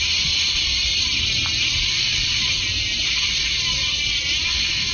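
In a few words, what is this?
bicycle freehub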